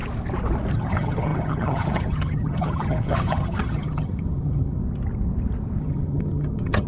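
Wind rumbling on the microphone over water sloshing around a wading angler, with scattered small clicks and splashes in the first half and one sharp click about six and a half seconds in.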